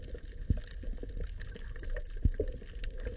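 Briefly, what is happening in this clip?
Underwater sound picked up by a camera below the surface.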